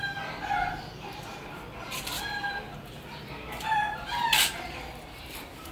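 Several short pitched animal calls, the loudest about three and a half to four and a half seconds in, with a few sharp clicks in between.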